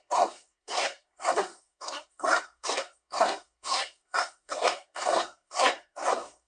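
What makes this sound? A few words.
stirring semolina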